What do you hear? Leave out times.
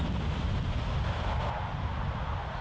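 Outdoor field ambience with wind rumbling on the microphone.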